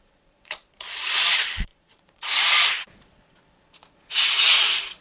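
Cordless electric ratchet with a T25 Torx socket running down the screws of a string trimmer's plastic engine cover, in three short runs of about half a second to a second each. The first run ends in a sharp clunk.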